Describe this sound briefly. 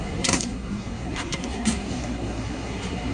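Hand tools clinking and rattling as they are handled in a metal tool chest drawer, over a steady hum of workplace machinery or ventilation.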